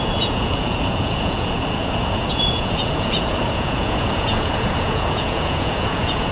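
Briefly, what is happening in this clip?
Small songbirds giving short chirps and call notes over a steady outdoor background hiss, with a few sharp taps.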